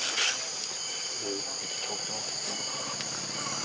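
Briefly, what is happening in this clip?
Steady high-pitched insect drone.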